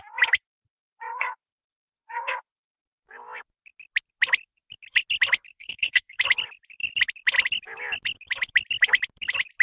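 Common quail calling: in the first few seconds, three softer, lower notes about a second apart, then from about four seconds in a dense run of sharp, quickly repeated call notes.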